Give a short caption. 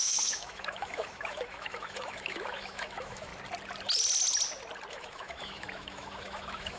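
Kapas tembak bulbul calling.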